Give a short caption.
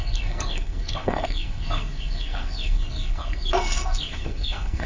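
Chickens clucking nearby.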